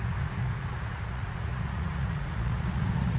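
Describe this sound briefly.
Honey bees buzzing around an open hive: a steady low hum that slowly grows louder.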